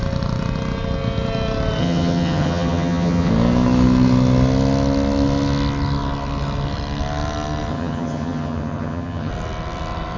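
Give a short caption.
A radio-controlled model airplane's engine and propeller in flight, the pitch rising and falling as the plane climbs, turns and passes.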